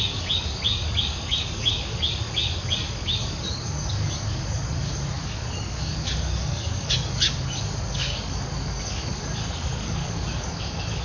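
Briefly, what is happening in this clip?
Forest ambience of birds and insects.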